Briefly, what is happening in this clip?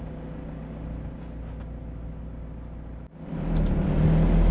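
Off-road vehicle's engine running as it drives a rough track, with scattered rattles and clicks.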